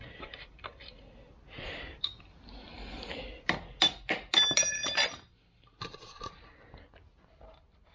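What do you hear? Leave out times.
Spanner work on a bolt of a 2CV engine's alternator mounting: scattered metal clicks, clinks and short scrapes.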